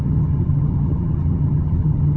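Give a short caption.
Steady cabin noise inside a Boeing 737-800 on approach with flaps extended: a low rumble from the CFM56 engines and the airflow, with a faint steady whine above it.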